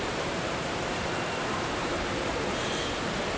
Wersten, Düsseldorf, Deutschland - Düsseldorf. Provinzial insurance building, main hall
Inside the main hall of the building of the insurance provider Provinzial. The high glas and stone walled hall is filled with living plants and trees and a water stream runs through the building. The sound of the water streaming by, the sounds of steps and people talking as they walk though the hall and the beeping signals of elevators.
This recording is part of the exhibition project - sonic states
soundmap nrw -topographic field recordings, social ambiences and art places
Düsseldorf, Germany